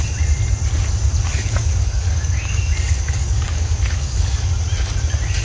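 Forest-floor ambience: a steady high-pitched hum and a low rumble, with a few short high calls and light rustles among the leaves.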